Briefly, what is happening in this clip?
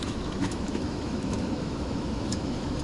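Fishing tackle being handled aboard a small boat: scattered light clicks and small metallic clinks over a steady low rumble.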